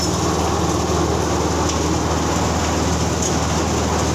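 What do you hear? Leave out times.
Motor of a drum-type chicken plucking machine running with a steady hum.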